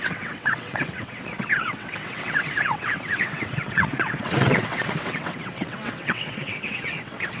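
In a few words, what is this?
grey francolin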